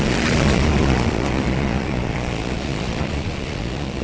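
Loud, rushing roar of a huge explosion's blast wave buffeting a phone microphone just after the blast, slowly dying down. This was the ammonium nitrate explosion at Beirut's port.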